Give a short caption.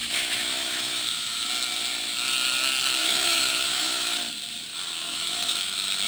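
Dirt bike engines running on a trail ride, the revs rising and falling continually, over a steady hiss.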